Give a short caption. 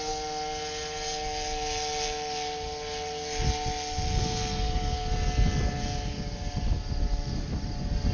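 Radio-controlled model powered hang glider's engine and propeller droning steadily overhead.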